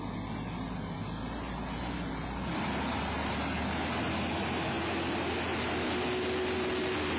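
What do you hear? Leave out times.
Tanker semi-truck's diesel engine running with a steady, noisy rumble, opened by a short hiss of air brakes.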